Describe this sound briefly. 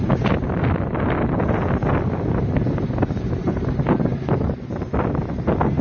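Boat engine running steadily.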